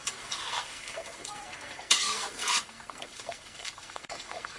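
Metal spatula stirring and scraping against a steel kadai of watery curry, in a few short strokes, the loudest a little after two seconds in.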